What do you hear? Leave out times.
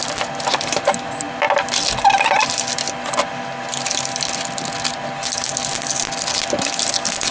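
Metallised plastic wrapper of a chocolate wafer bar crinkling and tearing as hands open it.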